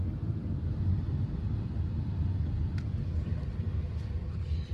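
Steady low rumble of a car on the move, heard from inside the cabin, with a single short click about three seconds in.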